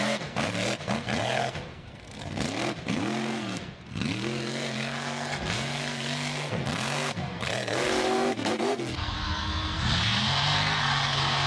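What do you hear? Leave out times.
Off-road race truck engines revving up and down over and over as the trucks power through dirt turns.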